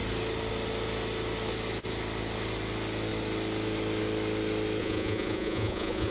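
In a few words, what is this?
air compressor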